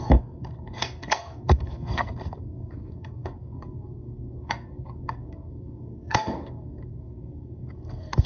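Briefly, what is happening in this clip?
Cheap Swiss Army spring-powered airsoft pistol being cocked and fired again and again.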